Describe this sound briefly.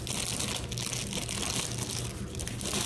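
Plastic packaging crinkling and rustling in irregular bursts as it is handled and pulled at.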